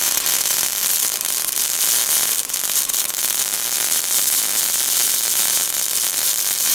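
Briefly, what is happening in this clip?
Steady hiss of a welding arc.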